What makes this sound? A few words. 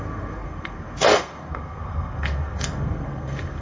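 air rifle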